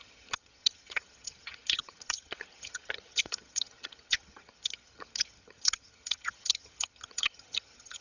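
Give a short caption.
Candy being crunched and chewed close to a wired earphone's inline microphone.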